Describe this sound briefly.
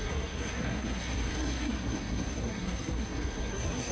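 Freight train of tank cars rolling steadily past, wheels rumbling and clacking over the rails.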